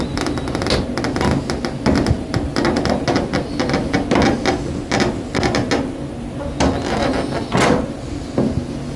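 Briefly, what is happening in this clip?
Brass-finish doorknob being turned and handled by hand, giving irregular small clicks, rattles and scrapes.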